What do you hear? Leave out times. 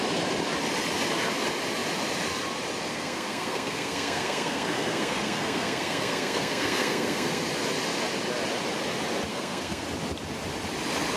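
Rushing water and wind buffeting the microphone.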